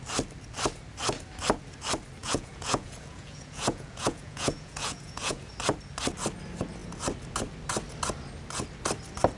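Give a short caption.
Cleaver slicing lemongrass stalks into thin rings on a chopping board.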